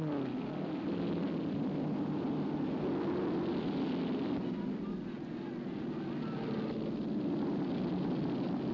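Vintage open-wheel racing car engines running flat out, a continuous drone; near the start one sweeps past, its pitch falling.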